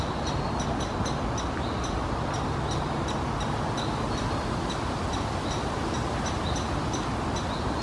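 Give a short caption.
Great spotted woodpecker nestling calling from inside its nest hole.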